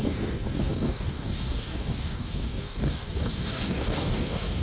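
Align T-Rex 450 Pro electric RC helicopter lifting off and flying: a high, steady whine from the motor and drivetrain over the rotor blades' whir, its pitch shifting about three and a half seconds in. Heavy wind buffets the microphone underneath.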